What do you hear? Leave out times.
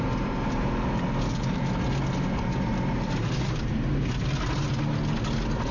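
Volvo 240 rally car's engine running hard, heard from inside the cabin, with gravel rattling and cracking against the underbody.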